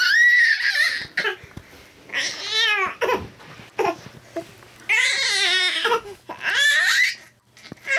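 Young baby vocalizing in five high-pitched bursts of about a second each; the last one falls in pitch.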